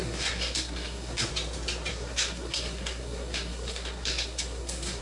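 Light, irregular clicking of a dog's claws on a wooden parquet floor, a few clicks a second, over a steady low electrical hum.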